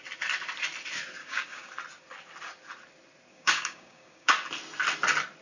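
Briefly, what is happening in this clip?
Rustling and scraping handling noises in irregular bursts.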